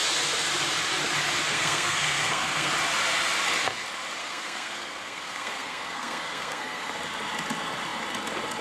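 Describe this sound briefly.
Train pulling in and slowing to a stop.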